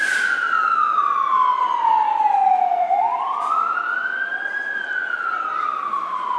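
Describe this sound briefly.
Emergency vehicle siren sounding a slow wail: a quick rise in pitch.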